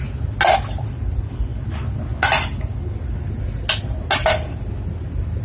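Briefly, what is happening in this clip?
A metal spoon clinking against a ceramic bowl as boiled squid rings are scooped out into a frying pan: about six short, sharp clinks at uneven intervals.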